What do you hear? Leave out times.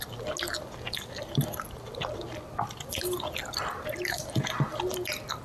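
Close-up eating sounds of rice and fish curry: chewing with wet mouth smacks and many irregular short clicks, along with fingers squishing rice and curry on a foil-lined tray.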